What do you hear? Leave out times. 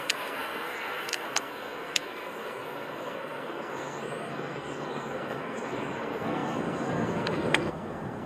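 Train running past at the station.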